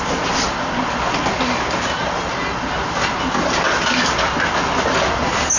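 A cardboard shipping carton and its paper packing being handled: scattered soft rustles and light knocks, with a brief high squeak near the end.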